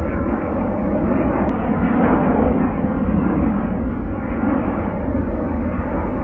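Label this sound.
jet airliner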